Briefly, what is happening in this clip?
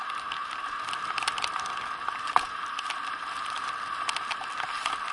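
A bicycle rolling on a wet road.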